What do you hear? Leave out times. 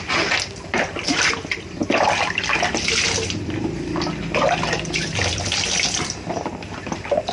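Water splashing and dripping into a plastic dipper in irregular bursts as wads of white fibre filter padding are rinsed and wrung out by hand.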